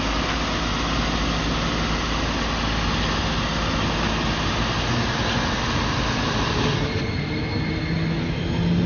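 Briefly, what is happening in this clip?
Berlin S-Bahn class 485 electric train approaching the platform, its running noise growing steadily louder as it nears.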